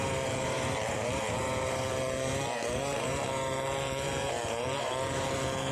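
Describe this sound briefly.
Stihl 070 two-stroke chainsaw running under load, ripping lengthwise through a log to cut planks. Its engine note runs without a break, the pitch wavering up and down as the chain bites.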